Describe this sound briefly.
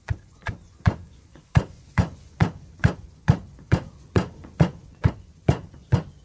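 Wooden pestle pounding a green herb-and-peanut paste in a wooden mortar.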